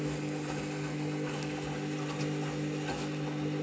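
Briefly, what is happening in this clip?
Candy washing machine running mid-wash.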